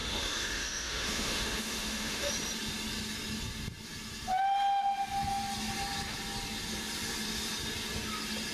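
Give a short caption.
Steam locomotive departing.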